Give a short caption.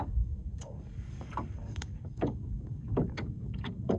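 Small waves lapping and slapping against the hull of a flat-bottomed wooden sailing skiff in light wind, heard as irregular small knocks and clicks over a steady low rumble.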